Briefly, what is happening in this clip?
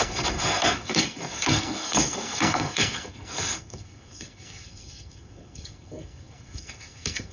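Wooden rigid heddle loom in use: yarn rubbing and scraping against the heddle and warp.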